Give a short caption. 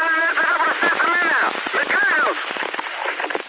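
Narrowband FM two-way radio traffic on 38.450 MHz played through an SDR receiver: six short transmissions.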